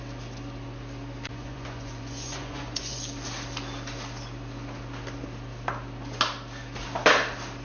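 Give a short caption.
Scattered light clinks and knocks of a small glass vanilla-extract bottle and utensils against glass mixing bowls as vanilla is measured in.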